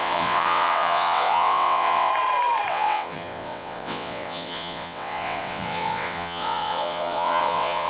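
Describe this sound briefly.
Basketball game sound in a gym: a ball being dribbled on the hardwood floor, under the shouts and chatter of players, coaches and spectators.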